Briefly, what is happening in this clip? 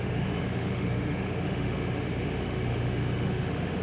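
Diesel tractor engine running at a steady speed, heard from behind a tractor cab's window, with a low, even hum.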